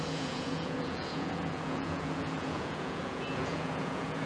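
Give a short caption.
Diesel engine of a Caterpillar tracked hydraulic excavator running under load as it swings its boom and digs with the bucket, a steady drone whose engine note swells and falls back several times.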